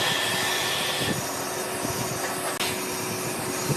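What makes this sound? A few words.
power tool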